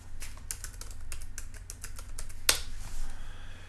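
Typing on a computer keyboard: a run of quick keystrokes, with one louder click about two-thirds of the way through, over a low steady hum.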